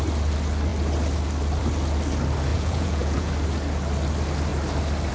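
A small boat's engine running at low speed, a steady low drone, with water and wind noise over it.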